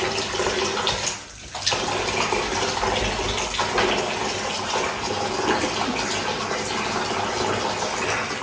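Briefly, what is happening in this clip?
Tap water running into a bathtub and splashing over a cat being rinsed.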